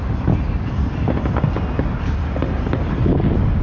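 Fireworks and firecrackers going off in many irregular sharp pops and bangs of varying loudness, over a continuous low rumble.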